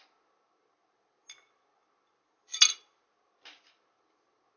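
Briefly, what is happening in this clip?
Light clinks of metal tweezers and small toy-car parts against a glass jar of paint remover: about six short taps.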